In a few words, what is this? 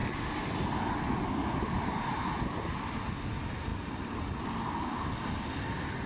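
jet airliner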